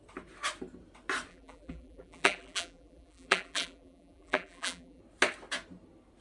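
Kitchen knife slicing fresh porcini mushrooms on a plastic cutting board: the blade knocks sharply on the board about twice a second, often in quick pairs.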